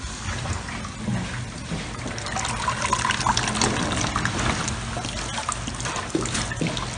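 Soapy bath water trickling and dripping as a goose is lifted out of a tub of dish-soap suds, with many small drips and splashes and a brief louder swish near the end.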